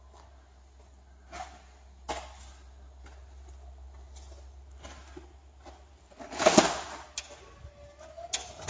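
Scattered knocks and handling noises, then a louder clatter about two-thirds through and a cluster of clicks with a short rising squeak near the end, as the dome's glass door is opened to the outside.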